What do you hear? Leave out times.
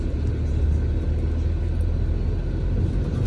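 Double-decker bus driving along, its engine and road noise a steady low rumble heard inside from the upper deck.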